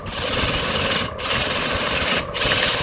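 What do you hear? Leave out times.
Turning gouge cutting into a log blank spinning on a wood lathe.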